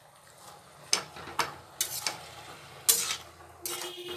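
Flat metal spatula stirring chopped mustard and bathua greens in a metal kadhai: a soft rustle of the leaves, broken by about five sharp knocks of the spatula against the pan over the middle of the stretch.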